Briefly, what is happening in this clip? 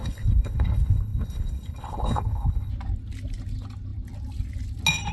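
Dishes and glasses being washed by hand: water pouring and splashing, with glasses clinking now and then, over a steady low rumble.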